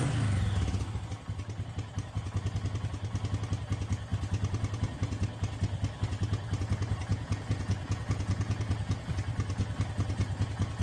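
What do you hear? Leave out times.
Yamaha SRX single-cylinder four-stroke engine idling.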